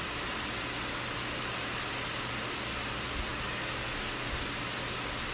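Steady hiss with a low hum underneath: the background noise of an online-meeting audio line. Two faint soft knocks fall about three and a half and four and a half seconds in.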